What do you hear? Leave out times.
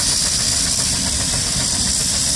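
Steam traction engines working under a heavy haulage load.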